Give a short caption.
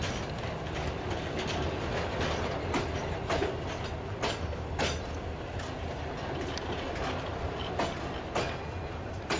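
Freight train hopper wagons rolling past close by: a steady wheel-on-rail rumble with frequent irregular sharp clicks from the wheels on the rails.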